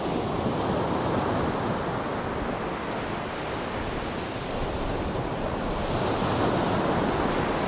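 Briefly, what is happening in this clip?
Small surf breaking and washing up a sandy beach.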